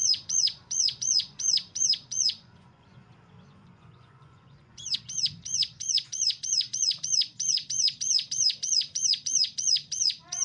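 Caged cigun songbird calling a rapid series of sharp, high, down-slurred notes, about four a second, in two runs: a short one, a pause of about two seconds, then a longer run.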